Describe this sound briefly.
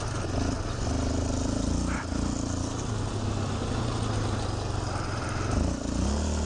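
Yamaha Raptor 700R quad's single-cylinder four-stroke engine revving up and easing off again and again as it is ridden round the corners of a loose dirt track.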